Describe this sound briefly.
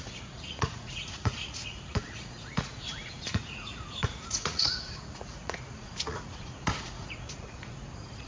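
A basketball being dribbled on a hard court.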